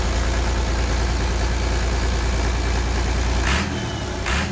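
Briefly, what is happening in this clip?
Perkins T6.354 six-cylinder turbodiesel running steadily on its first test run after a complete overhaul, with no problems found.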